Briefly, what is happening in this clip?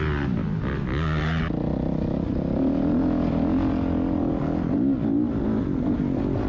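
Dirt bike engine revving hard, its pitch climbing and dropping again and again as the rider accelerates, shifts and backs off around the track.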